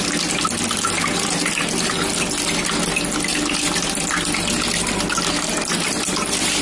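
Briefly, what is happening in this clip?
Tabletop cement water fountain running: water pouring from a spout into a small bowl and spilling over its lips in thin streams onto pebbles, a steady trickling and splashing dotted with small drips.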